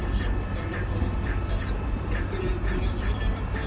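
Road noise inside a moving car's cabin: a steady low rumble of engine and tyres, with scattered light ticks and rattles.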